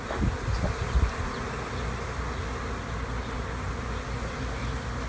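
Honey bees buzzing steadily in numbers around an opened hive, with a few low thumps in the first second or so.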